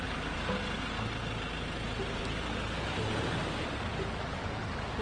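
Ford Ranger pickup's engine running at low revs as the truck creeps slowly into shallow water, over a steady rushing noise.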